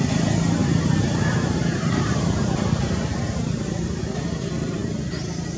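A motor vehicle's engine running steadily and slowly fading away. A couple of short, high chirps come near the end.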